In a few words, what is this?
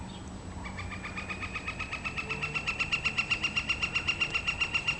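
woodpecker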